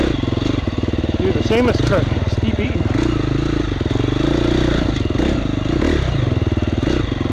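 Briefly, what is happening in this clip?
Husqvarna dirt bike engine running under load on a rough trail.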